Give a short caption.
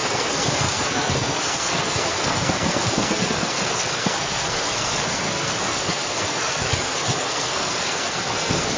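Heavy rain falling steadily.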